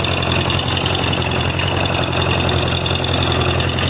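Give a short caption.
Old tractor engine running steadily with an even low drone.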